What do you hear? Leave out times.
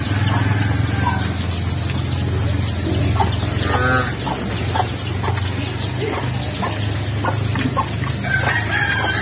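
Chickens clucking.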